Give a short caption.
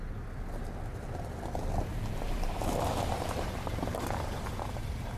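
A car engine running, a steady low rumble.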